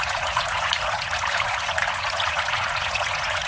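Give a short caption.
Water in a two-tier birdbath fountain, bubbling up from the pump outlet in the top bowl and trickling over the rims into the lower bowl: a steady splashing trickle.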